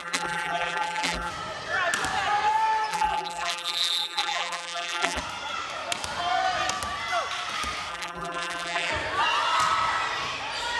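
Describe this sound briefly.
Volleyball rally in a gymnasium: players and spectators calling and shouting over one another, with sharp smacks of the ball being hit at scattered moments.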